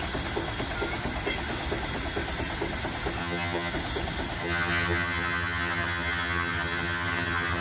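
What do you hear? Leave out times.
Steam traction engine running: steady mechanical running noise with hiss.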